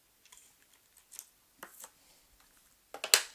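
Scissors snipping through patterned paper, a few scattered, quiet cuts, with a sharper knock just before the end.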